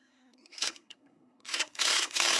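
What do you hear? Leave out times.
Cordless driver run in three or four short bursts, driving a screw through the cast-iron bench end into a wooden slat.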